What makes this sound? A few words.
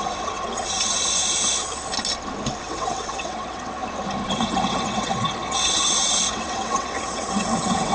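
scuba bubbles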